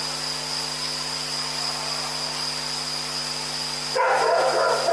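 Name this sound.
dog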